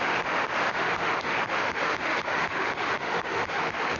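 Congregation applauding, a dense patter of many hands, with one person's claps standing out close to the microphone at about four a second.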